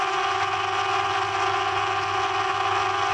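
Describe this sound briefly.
Quadcopter drone's propellers and motors whining steadily in flight, several pitches held together.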